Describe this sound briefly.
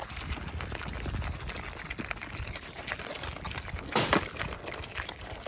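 Piglets chewing and crunching feed pellets from a tray, a busy wet smacking and crackling of many mouths at once, with a few sharper louder sounds.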